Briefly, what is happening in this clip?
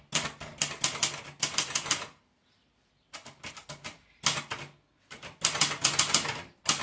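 Sperry Remington 10/50 portable typewriter being typed on: fast runs of key strikes clacking, broken by short pauses between runs.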